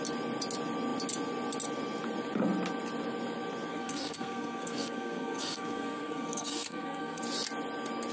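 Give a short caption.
Light metallic clicks and taps from hand tools working on an LS engine block's main bearing caps, over a steady faint hum.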